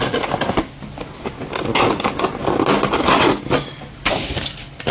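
Clear plastic packaging tray being handled and set into its cardboard box: a string of sharp plastic clicks and taps with short crinkling, and a brief scraping slide a little past four seconds in.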